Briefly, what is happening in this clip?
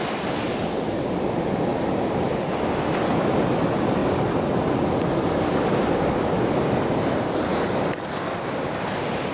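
Sea surf breaking on a sandy beach: a steady rushing wash of waves.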